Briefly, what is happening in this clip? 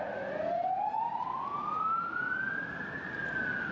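An emergency vehicle siren in a slow wail.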